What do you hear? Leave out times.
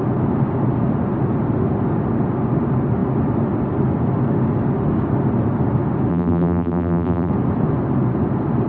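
Steady low rush of airliner cabin noise in flight.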